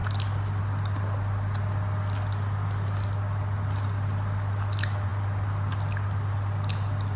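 A person chewing a mouthful of poori and potato curry, with scattered short wet clicks, over a steady low hum.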